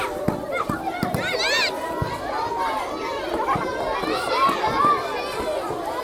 Court-St.-Étienne, Belgique - Collège Saint-Etienne schoolyard
Recording of the Collège Saint-Etienne schoolyard on a sunny morning. Initially there's near nothing, just some brief and tenuous rumors. Then, the ringtone is vibrating, the first child arrives in the courtyard. A diffuse sound is gradually increasing, a long time until the last voice.